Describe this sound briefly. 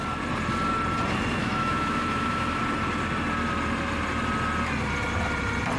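Garbage truck running steadily, with a wavering high whine over the engine and repeated sharp clanks and bangs from its lifting and packing gear, several of them in quick pairs.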